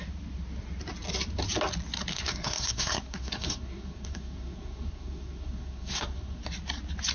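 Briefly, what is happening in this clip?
Paper trading cards being handled and slid off a stack one by one.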